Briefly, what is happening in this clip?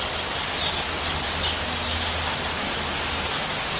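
Steady rain falling.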